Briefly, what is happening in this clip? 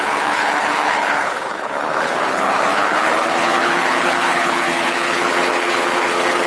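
Paramotor engine and propeller running steadily in flight.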